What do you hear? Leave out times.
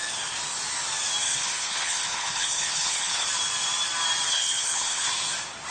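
A high-pitched mechanical whine, several tones wavering slightly in pitch over a steady hiss.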